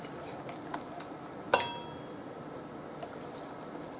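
Wire whisk stirring a thick beer batter in a bowl, with faint ticks and one sharp clink, ringing briefly, a little under two seconds in as the whisk strikes the bowl.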